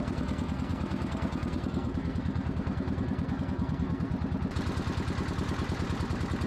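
Engine of a wooden country boat running steadily, with an even pulse of about nine beats a second. A rushing hiss joins about four and a half seconds in.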